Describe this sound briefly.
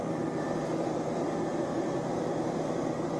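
Steady cabin noise of an Airbus A321 climbing after takeoff: the drone of its IAE V2500 turbofans at climb thrust, with several steady hum tones over the rush of airflow.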